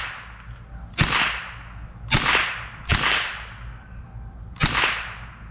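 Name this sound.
gunshot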